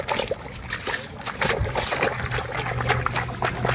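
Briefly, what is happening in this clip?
Water splashing and sloshing in irregular bursts as a dog wallows and paws in a shallow puddle.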